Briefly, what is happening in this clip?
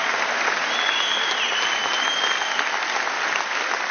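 Concert audience applauding steadily.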